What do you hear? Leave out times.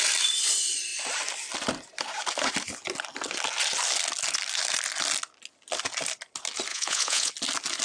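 Plastic wrapping crinkling and tearing as a sealed box of Bowman baseball card packs is opened and its wrapped jumbo packs are handled.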